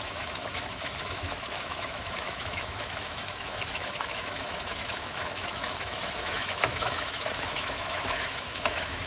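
Mutton curry simmering in a frying pan: a steady bubbling hiss with occasional small pops.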